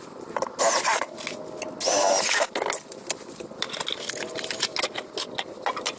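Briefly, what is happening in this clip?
Scattered clinks, knocks and rattles as galvanized metal leg brackets, screws and treated-lumber legs are handled on a wooden workbench.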